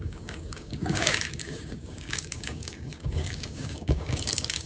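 Clear plastic covering on a diamond painting canvas crinkling and rustling in irregular soft crackles as hands press and smooth the canvas flat.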